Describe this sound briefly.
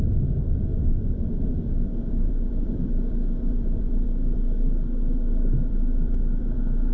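Low, steady rumble of a car on the move: road and wind noise.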